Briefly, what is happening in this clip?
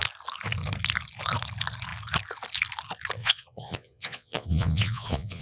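Two people chewing and crunching food close to microphones: crisp crackles and wet chewing in clusters.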